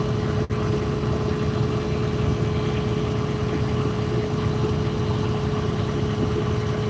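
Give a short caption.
Flatbed tow truck's engine idling steadily, with a constant hum.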